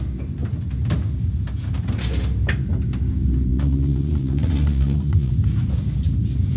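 Scattered light knocks and shuffles of footsteps and handling as someone moves about on an attic floor, over a low steady drone.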